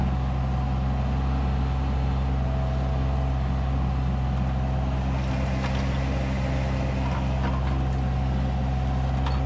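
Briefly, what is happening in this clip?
A 6,000-lb-class diesel mini excavator's engine running at a steady, constant speed while the machine digs. A few short sharp knocks come through now and then.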